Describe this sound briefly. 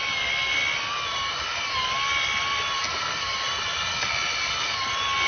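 Small remote-controlled mini tractor's motor and gears whining steadily as it pulls a loaded trolley, the pitch wavering slightly.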